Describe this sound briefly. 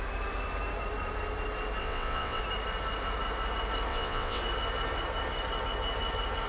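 Class 66 diesel locomotive's two-stroke V12 engine working as it hauls loaded wagons at low speed.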